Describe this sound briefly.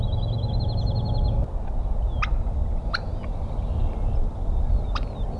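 Wild turkey gobbling in three bursts of rapid rattling notes.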